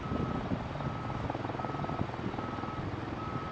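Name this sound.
reversing alarm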